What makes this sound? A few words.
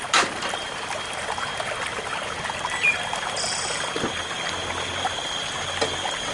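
ambience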